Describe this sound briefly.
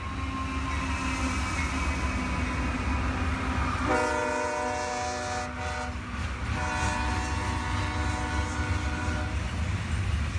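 Horn of a CSX freight's lead GE diesel locomotive, an ES40DC, sounding a multi-note chord in several blasts.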